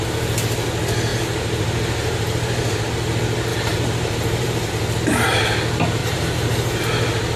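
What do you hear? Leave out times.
A steady low mechanical hum from a fan or kitchen appliance, with the faint sounds of a chef's knife scoring raw pork skin.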